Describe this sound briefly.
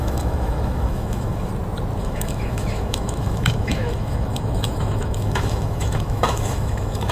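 Small scattered clicks and taps of metal skewers and a glass spice jar knocking against plates while raw lamb is skewered and seasoned.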